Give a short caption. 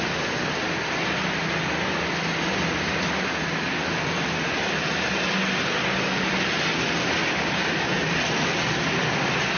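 Corn puff snack production line machinery running: extruder, conveyor motors and dryer together make a steady mechanical din with a low hum.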